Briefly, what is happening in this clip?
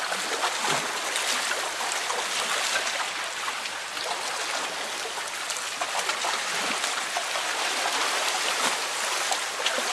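Lake water gently lapping against a boat's hull, a steady wash broken by many small soft splashes.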